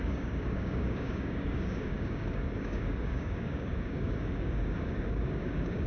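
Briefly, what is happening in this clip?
Steady city street noise: a continuous low rumble of traffic, heaviest in the deep bass, with no distinct passing events.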